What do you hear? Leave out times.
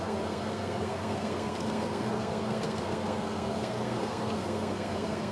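Steady mechanical drone of kitchen equipment with a rushing noise.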